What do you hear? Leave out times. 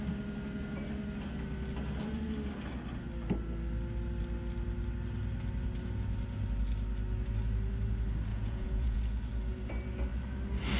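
Forklift working beside a running truck: a steady low engine rumble, with an engine tone that rises and falls as the forklift lifts and moves.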